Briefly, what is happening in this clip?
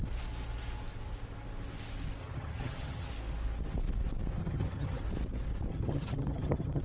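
Wind buffeting the microphone on a boat under way at sea: heavy low rumble and gusting hiss over the rush of water, with a faint steady hum underneath.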